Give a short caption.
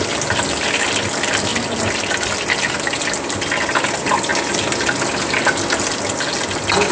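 Marinated chicken pieces deep-frying in hot oil.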